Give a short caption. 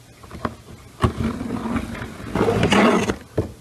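A cardboard shipping box being handled and its flaps opened.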